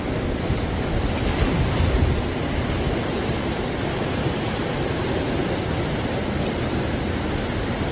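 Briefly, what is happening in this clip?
Steady rushing noise of a flowing river, with uneven low rumbles of wind buffeting the microphone.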